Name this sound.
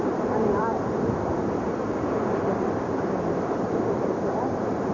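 wind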